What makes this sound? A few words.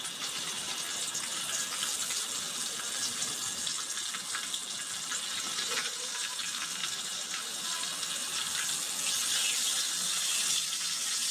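frying pan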